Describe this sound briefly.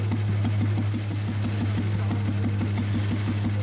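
Old stationary farm engine running steadily.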